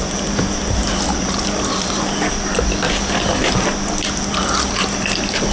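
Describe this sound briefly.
Close-up eating sounds of hands picking at fried ikan caru (hardtail scad) in sambal on a tray and mouths chewing, with scattered small clicks and lip smacks. A faint steady hum runs underneath.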